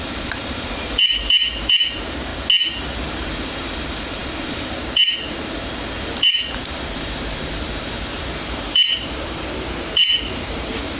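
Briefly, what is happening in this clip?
Valentine One radar detector sounding its alert.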